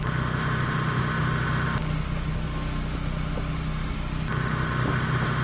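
Pressure washer's engine running steadily, with the hiss of the water jet starting and stopping twice as the spray is turned on and off.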